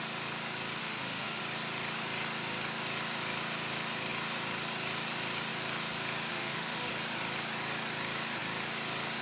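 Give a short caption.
Petrol-engine pressure washer running steadily under load, its engine drone mixed with the hiss of the water jet.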